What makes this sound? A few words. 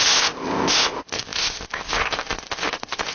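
welder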